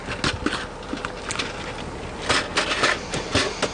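Scattered light clicks and knocks, with some rustling, as items are handled and moved about on the shelves, more of them in the second half.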